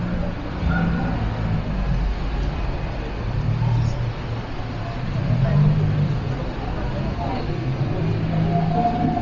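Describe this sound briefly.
Busy city street ambience: chatter of passers-by and footsteps on a pedestrian pavement, with traffic and a tram running alongside.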